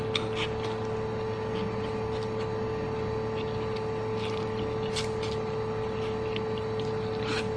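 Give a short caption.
Close-up eating sounds.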